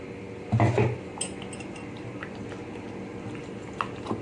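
A few faint knocks and clinks of a utensil against a glass mixing bowl as marinade paste is added to chicken pieces: one soft knock about a second in, then a few light clicks.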